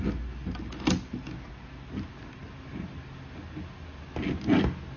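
Hands handling a plastic transforming robot toy while posing it: a few sharp plastic clicks and knocks, the loudest about a second in, and a louder burst of handling noise about four and a half seconds in, over a steady low hum.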